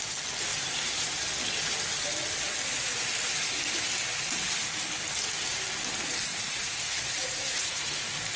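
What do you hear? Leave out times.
Sliced potatoes frying in hot oil in a pan, with a steady, even sizzle.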